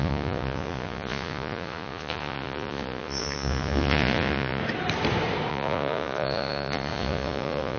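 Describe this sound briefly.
Futsal game sounds on an indoor court: the ball being kicked and bouncing off the floor several times, with short squeaks of shoes on the court and indistinct players' shouts over the hall's background noise.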